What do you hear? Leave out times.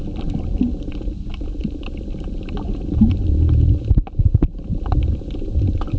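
Underwater reef sound: a low, muffled rumble with gurgling, and a steady scatter of small clicks.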